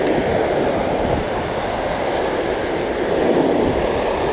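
Surf breaking and washing up the beach: a steady rush of water with no distinct strokes.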